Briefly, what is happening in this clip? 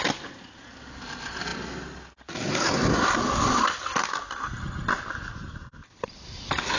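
Skateboard wheels rolling on rough pavement, with several sharp clacks of the board popping and landing during pop shove-it tries.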